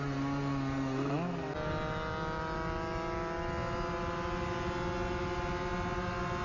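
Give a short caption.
Two-stroke motorcycle engine running at a steady speed while riding.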